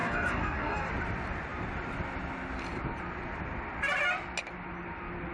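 Road traffic passing close by: the engine and tyre noise of a truck, a bus and cars. About four seconds in, a vehicle horn honks once for about half a second.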